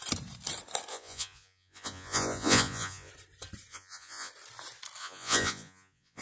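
Shovel blade digging and scraping in dirt and gravel beside the pipe, in a run of irregular scrapes and crunches with short pauses between strokes.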